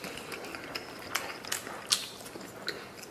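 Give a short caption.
Close-up eating sounds: a person biting and chewing pork knuckle meat and skin.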